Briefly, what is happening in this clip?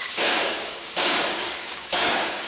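Automatic chopstick packing machine running.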